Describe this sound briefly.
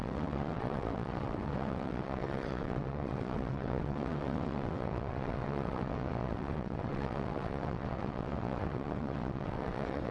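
Steady rush of wind across the microphone of a camera mounted on a moving car, mixed with road and tyre noise from driving at speed.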